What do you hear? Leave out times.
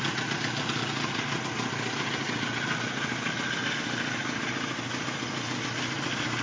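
Parsun 25 two-stroke twin outboard motor idling steadily at low revs, its lower unit submerged in a test tank. It is being run in on a 1:25 oil-fuel mix.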